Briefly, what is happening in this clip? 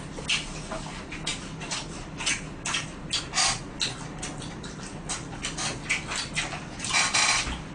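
Two people eating fried chicken close to the microphone: irregular bites, chewing and lip-smacking, with light clicks of chopsticks against the food and dishes.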